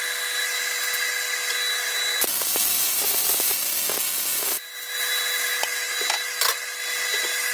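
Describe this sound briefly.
AC TIG welder arc on aluminium.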